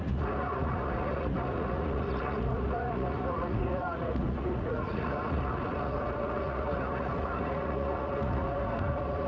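Steady road and engine noise inside a car cabin at highway speed. Faint wavering tones and warbles sit over it, with a brief sliding cluster about three and a half seconds in and a steady tone through the second half.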